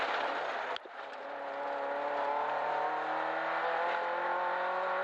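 Rally car engine accelerating hard, heard inside the cabin: the note cuts out sharply about a second in, then climbs steadily in pitch as the car pulls up the gear.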